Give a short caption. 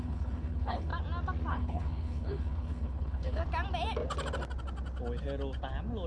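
Two people talking quietly over a steady low mechanical hum.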